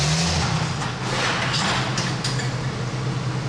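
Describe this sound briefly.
International Harvester pulling tractor's engine at full throttle under heavy load as it drags a weight-transfer sled, its pitch wavering up and down as it lugs.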